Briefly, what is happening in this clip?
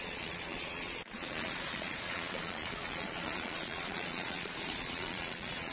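Rushing water of a rocky mountain stream and low waterfall.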